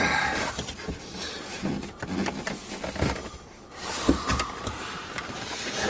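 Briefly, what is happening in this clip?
Hands working at the plastic dashboard trim of a Ford F-150: scattered clicks, taps and knocks on plastic.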